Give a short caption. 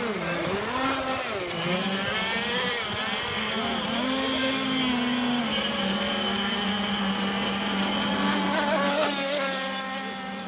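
Several radio-controlled racing boats with 26–35cc two-stroke petrol engines running flat out around a circuit, their engine notes overlapping and dipping and rising as the boats pass and turn.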